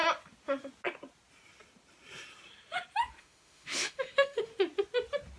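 Stifled laughter through a closed mouth held full of water: short hummed bursts and breaths, coming thick and fast about four seconds in.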